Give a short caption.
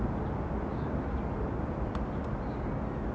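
Steady outdoor city ambience: an even low background hum of noise.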